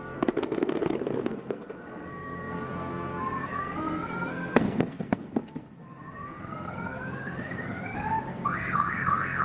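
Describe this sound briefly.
Aerial fireworks bursting in a string of sharp bangs.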